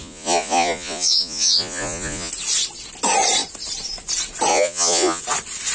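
Short coughs, the loudest about three seconds in and another a second and a half later, over the soft scrape of red ants being ground by hand on a round grinding stone.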